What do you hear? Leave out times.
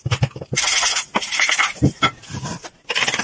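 Hand woodworking tools working wood: strokes of a frame saw cutting, and later hand-plane strokes shaving a board. The sound comes in short bursts broken by brief silences.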